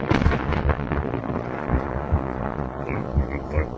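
A sudden loud crackling rumble at the start that dies away over a second or two into a low steady rumble.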